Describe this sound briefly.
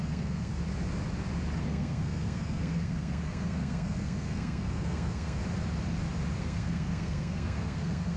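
Propeller plane's engine and propeller running steadily in cruise, a constant low drone under loud rushing wind noise on the microphone.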